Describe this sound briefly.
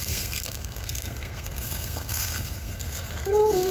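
Young rhesus macaques moving over dry leaf litter.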